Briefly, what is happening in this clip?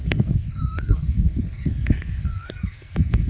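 Outdoor field sound: a low, uneven rumbling and scuffing of movement over dry soil, with a few sharp clicks.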